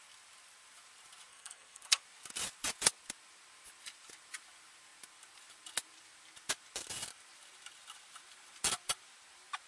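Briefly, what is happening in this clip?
Light, scattered clicks and wooden knocks from thin wooden strips being handled and fitted onto a skin-on-frame canoe frame.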